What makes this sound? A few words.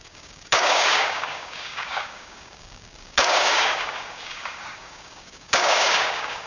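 rifle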